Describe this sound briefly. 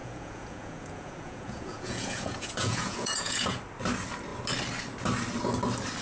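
Metal spoon clinking and scraping against a ceramic plate as it pushes cubes of jelly around.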